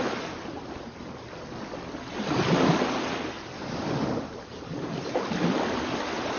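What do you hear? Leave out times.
Ocean surf: waves breaking and washing in.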